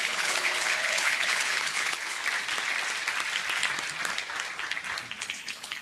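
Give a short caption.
Audience applauding.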